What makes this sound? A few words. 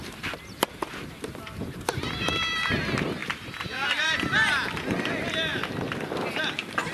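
tennis rally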